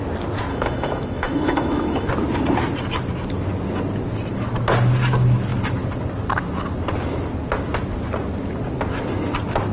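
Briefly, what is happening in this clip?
Irregular sharp plastic clicks and snaps, with brief rubbing, as the clips of a rubber hood-to-grille gasket seal are pressed onto a plastic grille by gloved hands.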